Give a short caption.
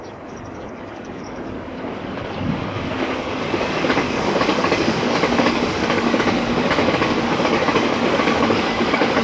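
Two electric trains passing at speed, their wheels clacking rhythmically over the rail joints under a steady low hum. The first grows loud, passes and fades.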